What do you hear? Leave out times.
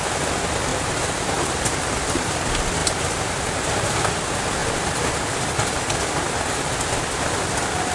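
Steady rain on corrugated iron roofs.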